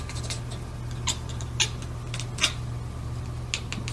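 Domestic cat chattering: short runs of quick, sharp clicking 'kekeke' sounds, the chatter a cat makes when it spots a bird or insect it cannot get to.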